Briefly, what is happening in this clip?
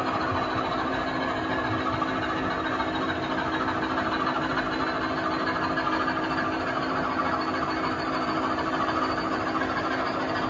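Model GBRf Class 66 diesel's engine sound played by its DCC sound decoder through the loco's small speaker: a steady drone. Over it runs the rumble of a long rake of model PCA cement wagons rolling along the track.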